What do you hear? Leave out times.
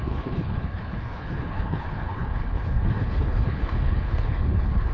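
Fairground thrill ride running.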